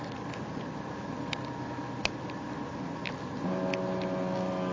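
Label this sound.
ship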